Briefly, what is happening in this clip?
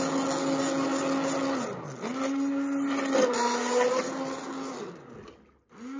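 White Cookworks hand-held stick blender puréeing roasted pumpkin and stock into soup in a stainless steel pot.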